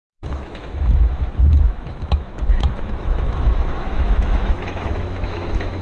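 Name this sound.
wind noise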